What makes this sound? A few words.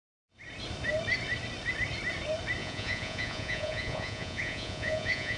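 bird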